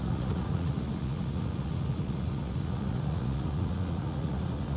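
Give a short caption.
Steady low mechanical hum with no distinct events and no change in level throughout.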